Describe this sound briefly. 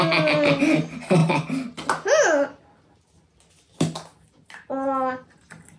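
Wordless vocal sounds and laughter from a man and a woman.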